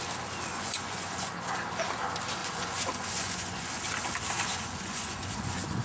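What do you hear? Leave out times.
A litter of puppies playing in grass and straw, with rustling, scattered clicks and knocks, and brief animal calls.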